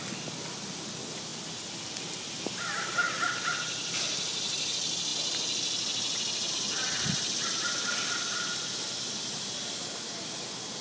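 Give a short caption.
Crows cawing in several runs of short calls, over a steady high-pitched hiss that swells and fades.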